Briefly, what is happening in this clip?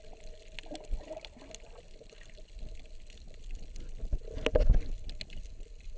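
Muffled underwater sound picked up by a submerged camera: water sloshing and bubbling as a snorkeler moves.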